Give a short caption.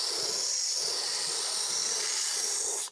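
Water spraying onto a plastic welding helmet.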